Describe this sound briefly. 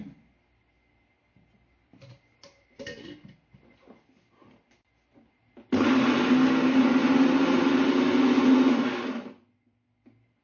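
Countertop mixer grinder blending a smoothie in its stainless steel jar.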